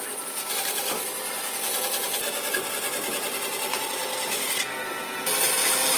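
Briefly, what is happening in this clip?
Vertical bandsaw ripping lengthwise through a log.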